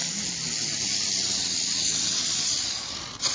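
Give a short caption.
Lesli top-spinner ground fireworks fizzing as they spin on pavement.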